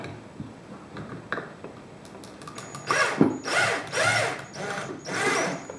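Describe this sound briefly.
Cordless drill driving screws into a timber skirting board, fixing a surface-mount TV socket.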